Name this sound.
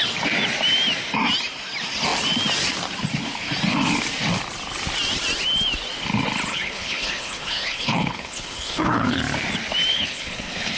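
lion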